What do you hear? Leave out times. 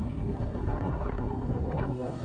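Steady rumble of a vehicle driving along a gravel farm road, heard from on board in the open air.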